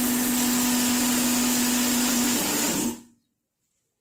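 Loud electric blender running steadily, a constant hum with a high whine, mixing runny cake batter of sugar, oil, eggs and vanilla essence. It is switched off about three seconds in, the hum wavering as the motor stops.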